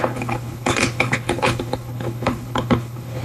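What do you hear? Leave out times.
LEGO plastic pieces being pulled apart and handled.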